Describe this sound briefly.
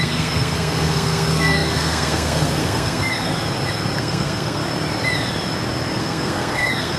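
Outdoor ambience.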